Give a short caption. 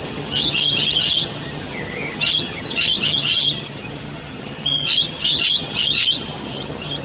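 Blue-headed parrot (Pionus menstruus) calling.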